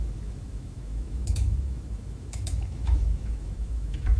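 About half a dozen sparse clicks from a computer keyboard and mouse, starting about one and a half seconds in, over a faint low hum.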